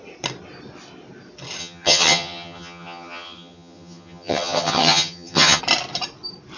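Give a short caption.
Table knife clinking and scraping against a ceramic plate as English muffins are handled: scattered sharp clinks.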